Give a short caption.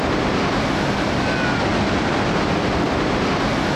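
Steady rushing sea ambience of wind and water.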